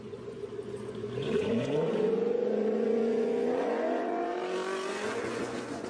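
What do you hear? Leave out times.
Sports car engine revving hard as the car launches with its rear wheels spinning.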